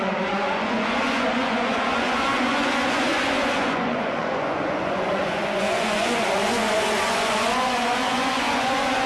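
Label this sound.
race car engine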